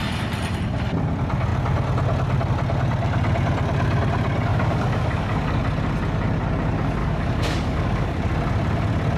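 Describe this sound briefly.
Rough-terrain forklift's engine running steadily while it carries a pickup bed.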